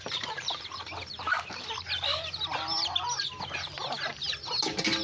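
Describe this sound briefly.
A flock of chickens (hens, a rooster and young birds) clucking and peeping continuously while they feed, a dense stream of short high calls.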